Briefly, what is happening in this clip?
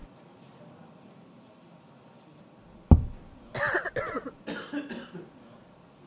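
Short non-speech noises on a press-conference microphone: a man's cough, sharp clicks and a low thump, separated by near-silent gaps.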